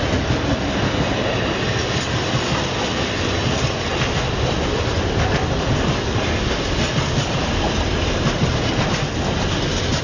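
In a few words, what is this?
freight train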